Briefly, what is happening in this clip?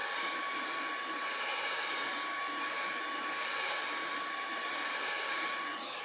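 Hand-held hair dryer blowing steadily, with a constant whine over its rushing air, used to dry freshly applied chalk paste.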